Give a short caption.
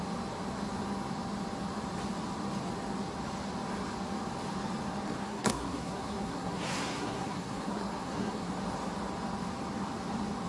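Steady mechanical background hum.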